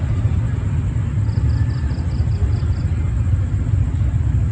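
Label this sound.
rumble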